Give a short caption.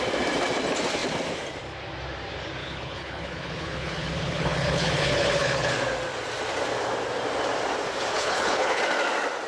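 Metra bilevel commuter coaches passing at speed: a steady rumble and clatter of wheels on the rails.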